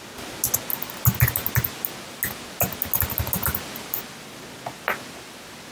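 Typing on a computer keyboard: a quick, uneven run of key clicks lasting about three and a half seconds, then a single keystroke about four and a half seconds in.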